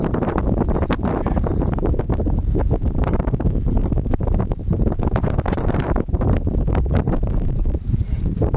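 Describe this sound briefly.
Wind buffeting the camera microphone: a loud, uneven rumbling that swells and eases in gusts.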